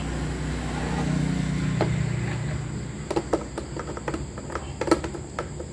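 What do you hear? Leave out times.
Handling noise as an induction cooktop is set up by hand.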